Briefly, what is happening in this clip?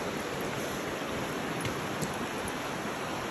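Shallow river rushing steadily over stones.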